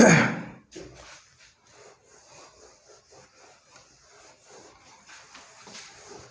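Cloth duster wiping a whiteboard: faint, quick rubbing strokes repeated in a steady run. A short loud sound comes right at the start.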